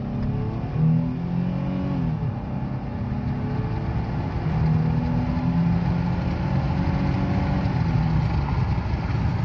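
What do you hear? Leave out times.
Nissan Frontier's VQ40DE 4.0-litre V6 under hard acceleration, heard from inside the cab.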